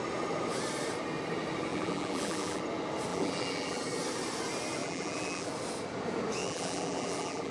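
Remote-controlled model crawler loader working its tracks and bucket, its small electric motors and hydraulic pump giving a thin whine that comes in twice, over the steady din of a busy exhibition hall.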